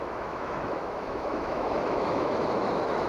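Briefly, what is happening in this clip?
Small sea waves washing and breaking over a rocky shore shelf.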